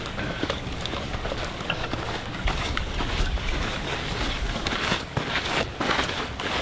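Footsteps of a column of people walking on gravelly sand: irregular crunching steps over a steady noisy background, thicker and crisper in the second half, with a brief low rumble about three seconds in.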